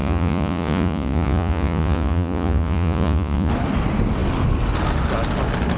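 Wind buffeting the microphone over the rolling hiss of inline skate wheels on asphalt, with a brighter hiss for about a second near the end.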